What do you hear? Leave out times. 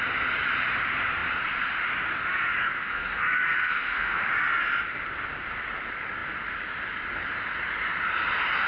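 A crow cawing in several harsh bouts.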